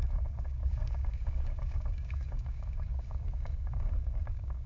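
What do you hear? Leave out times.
Wind rumbling on the microphone and tyre noise from a moving semi-recumbent tandem bicycle, with scattered light clicks and rattles from the bike.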